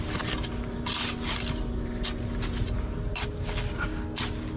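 A long-handled hoe chopping and scraping into loose dirt: about ten strokes, irregularly spaced, roughly one every half second to a second.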